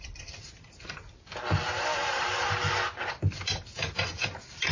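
A cordless drill-driver runs steadily for about a second and a half, driving in the screw that fastens a guard onto an angle grinder. Several handling clicks and knocks follow.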